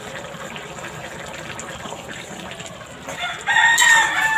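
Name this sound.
rooster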